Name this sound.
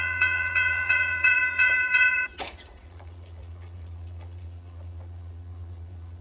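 railway bell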